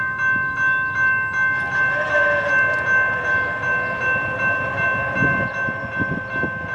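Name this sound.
train horn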